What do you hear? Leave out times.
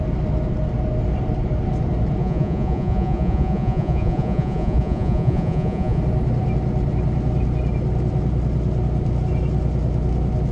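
Semi truck cruising at highway speed: a steady drone from its diesel engine at an even pitch, mixed with tyre and road noise.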